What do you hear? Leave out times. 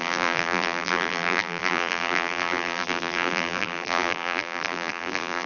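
Applause: many hands clapping steadily, with single sharp claps standing out.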